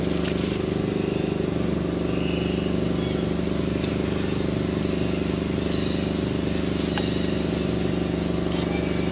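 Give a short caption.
A steady low mechanical hum made of several constant tones, like a motor running at an even speed, with scattered faint ticks and rustles over it.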